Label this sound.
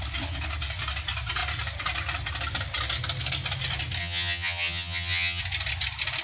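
car engine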